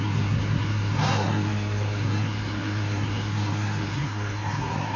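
A steady low hum of several held pitches, which shifts about four seconds in, with a few faint high chirps over it.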